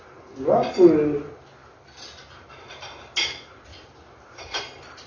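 Spoons and forks clinking and scraping against plates at a shared meal, with sharp clinks about one and a half, three, and four and a half seconds in. A short vocal sound near half a second in is the loudest moment.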